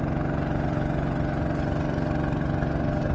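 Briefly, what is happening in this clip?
Small river-crossing boat's engine running steadily at an even speed.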